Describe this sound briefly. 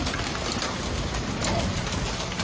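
Small hail mixed with rain falling on a wooden deck: a dense, steady patter of tiny hits over a constant hiss.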